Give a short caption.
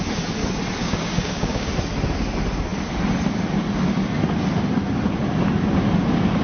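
Steam locomotive approaching under steam, with steam hiss and wheels on rail.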